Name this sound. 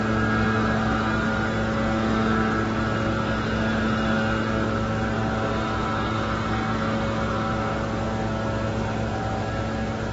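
motor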